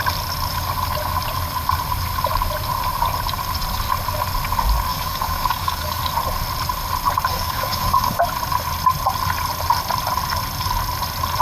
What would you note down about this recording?
Hydrophone in Greverna port, some small motor boat arrives